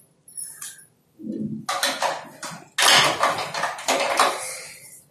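Plastic toy vehicles and a plastic Paw Patrol toy truck clattering and clicking as they are handled and moved, in a few short bursts, the loudest about three seconds in.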